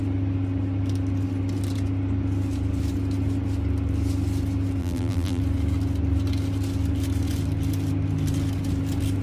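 Satin and glitter ribbon rustling and crinkling as hands loop and pull it through a braid, in many small irregular ticks over a steady low hum.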